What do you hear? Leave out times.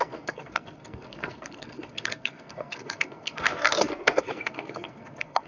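Eating pani puri: crisp puri shells cracking and being chewed, an irregular run of crunches and clicks with a few louder crunches spread through.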